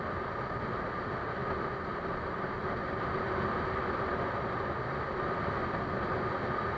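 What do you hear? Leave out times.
A steady, unchanging mechanical drone with a constant hum, like a running engine.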